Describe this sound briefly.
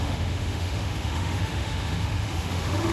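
Monster truck engines running in an arena, a steady low rumble with some light revving.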